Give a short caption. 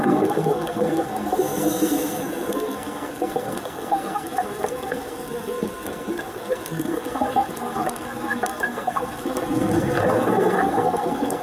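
Scuba diver breathing through a regulator, heard underwater.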